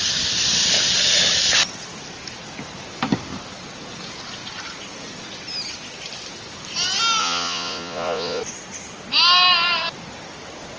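A sheep bleating twice with a wavering voice, about six and a half seconds in and again, louder, about nine seconds in. A steady hiss stops abruptly about one and a half seconds in.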